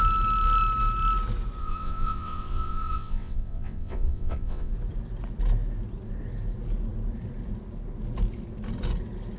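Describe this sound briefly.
Wind buffeting a helmet or handlebar action camera's microphone, with tyre and road noise from a bicycle in motion.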